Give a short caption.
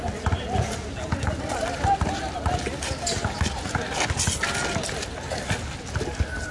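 A basketball bouncing on asphalt in irregular dribbles, along with players' sneaker footsteps.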